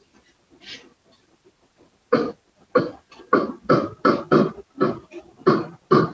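A quiet pause, then a series of short, faint scratchy strokes, about two to three a second, from a pen or stylus writing on a board or tablet.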